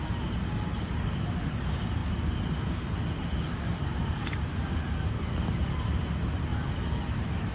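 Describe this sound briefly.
Steady high-pitched chorus of crickets and other insects, faint.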